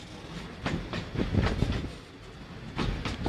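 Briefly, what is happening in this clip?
Narrow-gauge train carriage running along the track, heard from an open window: a steady rattle and the clickety-clack of wheels over rail joints, swelling louder at irregular moments.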